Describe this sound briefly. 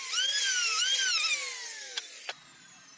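Electric trim router running at high speed with a high whine, its pitch dipping and recovering over and over as the bit cuts along the edges of a small wooden block.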